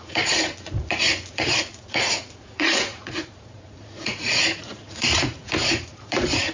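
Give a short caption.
Kitchen knife slicing and chopping a tomato on a cutting board: runs of quick cuts broken by short pauses.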